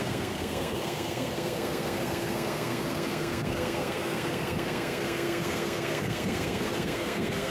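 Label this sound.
hot tub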